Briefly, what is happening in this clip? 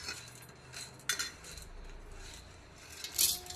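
Stainless steel mixer-grinder jar being handled as onions, green chillies and coriander are dropped in: half a dozen scattered knocks and clinks of metal.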